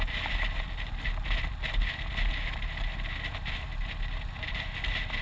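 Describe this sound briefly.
Motorcycle engine running steadily at cruising speed under steady wind noise on the microphone, with a thin steady whine.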